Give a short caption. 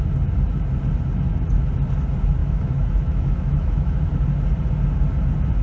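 Steady low rumble of a car driving, heard inside the cabin: engine and tyre noise with no sharp events.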